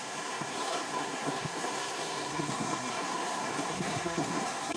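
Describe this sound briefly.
Wood lathe running while a hand-held turning tool cuts a spinning wooden cup, a rough scraping of steel on wood over the machine's steady hum.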